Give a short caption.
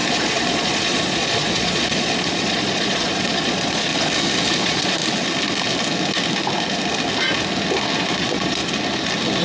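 A steady hiss, with scattered light metal clinks as an aluminium stovetop percolator is handled and put together.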